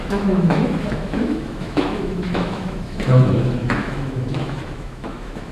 vaison la romaine, roman church, cloister
Walking on the cloister of the historic church. The sound of footsteps and visitors talking.
international village scapes - topographic field recordings and social ambiences